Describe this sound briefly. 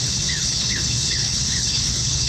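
Evening outdoor ambience: a steady hum of insects over a low rumble.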